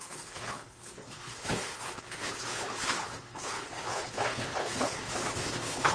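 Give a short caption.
Rustling and light crinkling from a diamond painting canvas being handled and rolled backwards to flatten it, with a couple of soft knocks.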